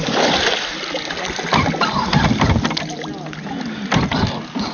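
Water churning and splashing at the bow of a bass boat, stirred up by the running bow-mounted Minn Kota trolling motor, with a few light knocks on the hull.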